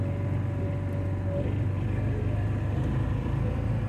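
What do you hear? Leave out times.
A John Deere Gator utility vehicle's engine runs steadily as it drives across grass.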